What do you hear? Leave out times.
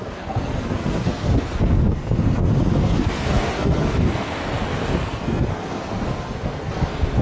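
Strong gusty wind buffeting the camcorder microphone, rising and falling, over surf breaking on a beach.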